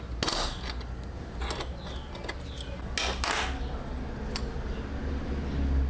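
Clicks and scrapes of small plastic and metal parts as a model car is pried apart with a screwdriver and its interior tub is worked loose, a few sharp handling noises over a low steady hum.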